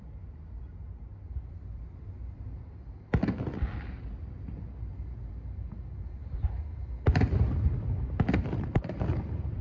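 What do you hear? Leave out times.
Aerial fireworks shells bursting at a distance.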